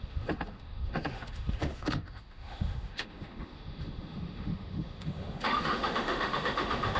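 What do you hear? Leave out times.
Clicks and knocks from the key and switches on a Genie S-60 boom lift's control panel.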